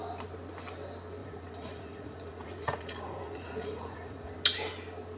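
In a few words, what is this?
spoon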